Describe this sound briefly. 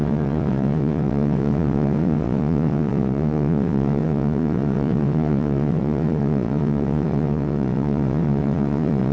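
Steady cabin roar inside an MD-88 airliner on approach: airflow and the rear-mounted Pratt & Whitney JT8D turbofan engines, a deep, even noise that stays level throughout.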